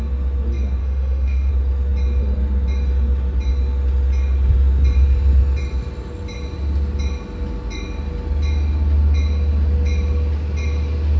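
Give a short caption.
Long Island Rail Road diesel locomotive hauling bilevel coaches approaching and pulling into the station.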